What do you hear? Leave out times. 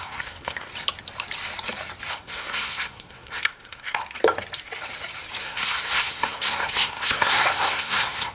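Hand whisk beating a runny yogurt, oil and egg mixture in a large mixing bowl: quick wet sloshing and clicking.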